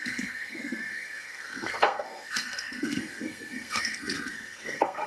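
Canister vacuum cleaner running with a steady whine while small batteries are sucked up, clattering through the metal wand and hose with several sharp clinks.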